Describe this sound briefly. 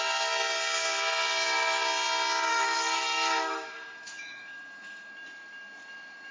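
Diesel locomotive's multi-chime air horn sounding four blasts: a long one, two short ones, and a final long blast that is the loudest. This is a grade-crossing warning. Between the blasts the train rolls steadily.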